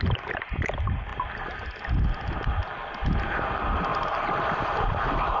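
Water noise on an underwater camera as the swimmer moves just below the surface: irregular low sloshing thumps and bubbling, then a steadier rush from about halfway that cuts off suddenly near the end.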